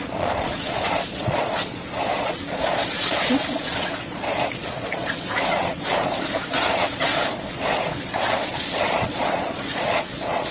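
A steady high hiss, with a soft pulse about twice a second beneath it.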